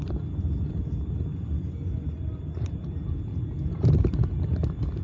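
Low, uneven rumble of riding a bicycle along a city street: wind and tyre noise, with a few short clicks and rattles.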